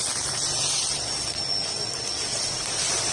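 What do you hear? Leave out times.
Footsteps crunching and rustling through dry leaf litter and twigs.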